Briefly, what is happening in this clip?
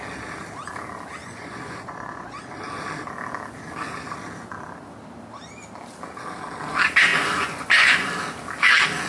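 Two raccoons fighting in a tree, giving harsh screeching snarls in short bursts.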